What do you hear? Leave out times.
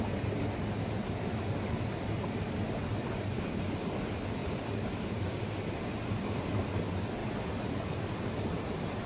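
Waterfall pouring over rocks into a pool: a steady, unbroken rush of water.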